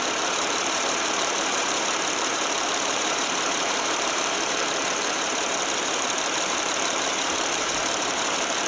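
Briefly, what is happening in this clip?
Saturn Vue's 3.5-litre V6 idling steadily with the hood open.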